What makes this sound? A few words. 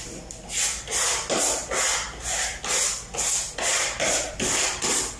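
scraping tool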